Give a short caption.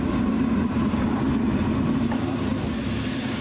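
Liquid ladled onto a large hot street-stall griddle, hissing into steam.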